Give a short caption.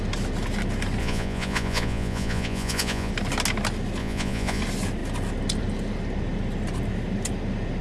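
Steady low hum and rumble heard from inside a stationary car, with scattered bursts of light clicking and rattling.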